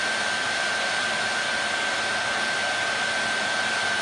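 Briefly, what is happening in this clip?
Handheld hair dryer running steadily, blowing air, with a steady high whine from its motor fan.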